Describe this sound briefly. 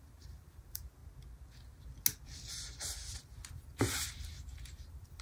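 Scissors snipping sticker sheets and stickers being handled: scattered sharp clicks with a few short hissing swishes.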